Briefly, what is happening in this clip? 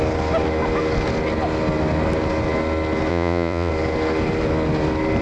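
Speedboat engine running steadily at cruising speed, one even pitch that holds without revving up or down, with wind noise on the microphone.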